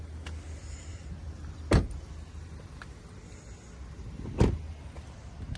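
Car doors of a 2020 Cadillac XT4 being shut, two solid slams: the first about two seconds in, the second a little under three seconds later. A steady low hum runs underneath and drops away after the second slam.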